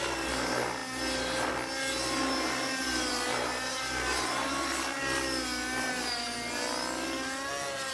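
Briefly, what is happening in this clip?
Align T-Rex 600 Nitro radio-control helicopter in aerobatic flight, its nitro glow engine and rotor running loud and steady. The engine's pitch keeps rising and falling, dipping and swinging back up several times.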